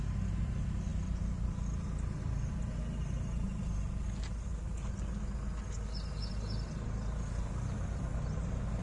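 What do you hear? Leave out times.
Diesel engine of a 62 kVA generator set, the 370 engine, running steadily with a low, even drone. Faint short high chirps come and go over it.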